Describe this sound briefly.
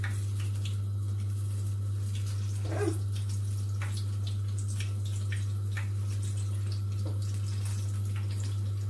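Battered apple rings deep-frying in a pan of hot oil: a steady sizzle with many small crackles and pops.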